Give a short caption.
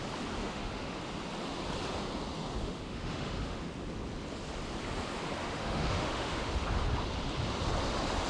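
Small waves washing onto a sandy beach, a steady surf hiss mixed with wind buffeting the microphone.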